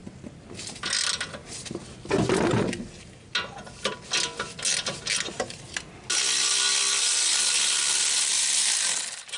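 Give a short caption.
Ratchet clicks and the clatter of a socket and extension on a brake caliper bolt.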